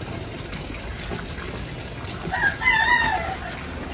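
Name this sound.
chicken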